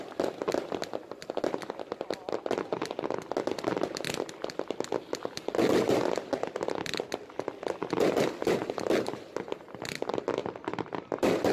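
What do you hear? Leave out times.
Fireworks and firecrackers going off: a dense, irregular run of crackling pops and bangs.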